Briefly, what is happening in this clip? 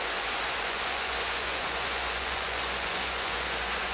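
Creek rapids rushing steadily under the low rumble of covered hopper cars rolling across a wooden trestle.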